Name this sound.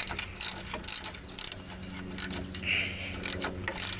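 ratchet wrench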